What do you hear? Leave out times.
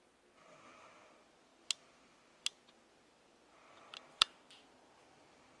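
Toy car pushed across wooden floorboards.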